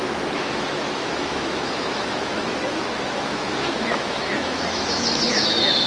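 Steady outdoor background noise with no clear source; from about four and a half seconds in, a small bird sings a quick run of high notes.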